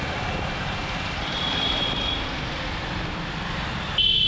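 Street traffic noise, a steady rumble of passing vehicles, with a short high vehicle horn sounding twice, once about one and a half seconds in and again near the end.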